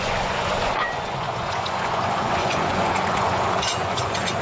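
Beaten eggs with chopped green onion sizzling as they are poured into hot oil on a flat griddle plate, a steady sizzle that swells as the egg spreads, with a light knock about half a second in.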